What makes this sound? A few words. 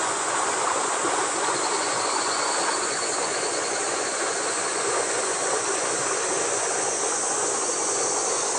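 insects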